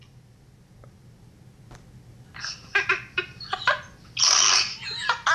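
Girls' high-pitched giggling and shrieking laughter, starting about two and a half seconds in as a string of short bursts, loudest in one long breathy shriek near the end.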